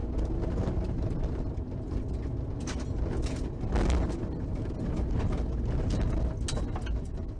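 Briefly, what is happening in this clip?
Rally car engine heard from inside the cabin, pulling through the gears on tarmac.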